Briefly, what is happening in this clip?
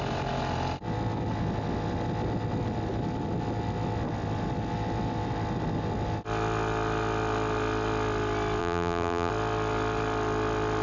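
Small boat engine running steadily at low speed. The tone changes abruptly several times.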